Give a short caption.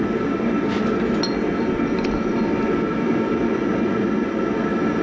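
Hammer blows on a hand-held hot chisel driven into a glowing Damascus steel billet on an anvil, scoring it so it can be folded and re-welded. A few light taps come early.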